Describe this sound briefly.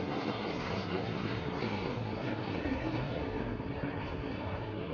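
Air Arabia Airbus A320neo jet engines at climb power as the airliner passes overhead after takeoff: a steady roar with faint whining tones over it.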